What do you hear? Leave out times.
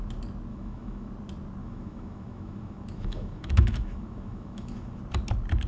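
Typing on a computer keyboard.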